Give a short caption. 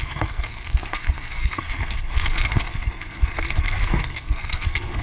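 Mountain bike rolling fast down a gravel and rock trail: tyres rumble and crunch on the loose surface, and the bike rattles with frequent sharp knocks over stones.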